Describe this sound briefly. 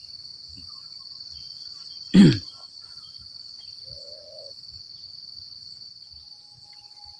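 Steady high-pitched insect chirring.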